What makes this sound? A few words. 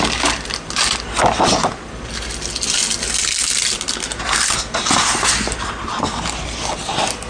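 plastic packaging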